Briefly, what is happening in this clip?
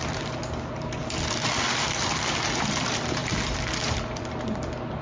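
Close-up eating and food-handling sounds during a seafood meal: dense small clicks and crackles.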